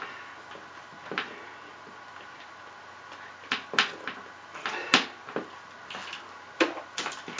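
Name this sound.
hand tool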